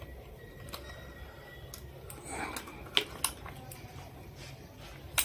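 Several small clicks and handling noises from hands connecting wires to an LED driver at a switchboard, with three sharper clicks in the second half, over a faint steady low hum.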